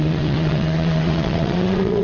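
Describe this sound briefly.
Snowmobile engine running hard at a steady high speed, with wind noise, as heard from the rider's seat.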